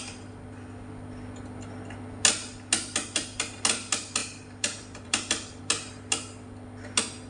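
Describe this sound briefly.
Detented rotary selector knobs on an analogue oscilloscope clicking as they are turned step by step: single sharp clicks at irregular intervals.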